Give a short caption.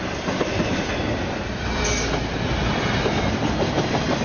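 Double-stack intermodal container train's well cars passing close by at speed: a steady rumble of steel wheels on rail with a running clickety-clack over rail joints.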